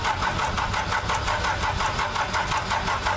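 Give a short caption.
Case 580C's freshly rebuilt diesel engine being cranked over by its starter on a first-start attempt, with a fast, even chugging.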